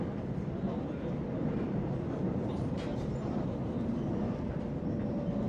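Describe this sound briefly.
Seoul Metropolitan Subway Line 1 electric commuter train running at speed, heard from inside the passenger car: a steady, loud rumble of wheels on the track.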